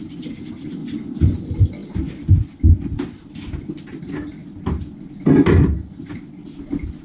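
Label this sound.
pouring milk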